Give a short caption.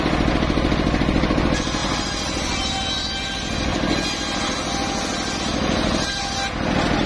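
Large circular saw bench ripping wooden planks.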